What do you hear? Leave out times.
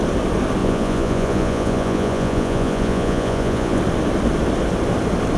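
Creek water rushing steadily over a rocky riffle of white water.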